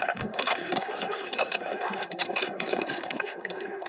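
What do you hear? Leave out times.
Small plastic building bricks being handled and pressed together: a run of light clicks, taps and scrapes of plastic on plastic.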